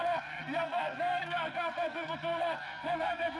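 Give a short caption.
Voices celebrating a goal with long, high-pitched held cries that slide downward at their ends. Several voices overlap over continuous stadium crowd noise.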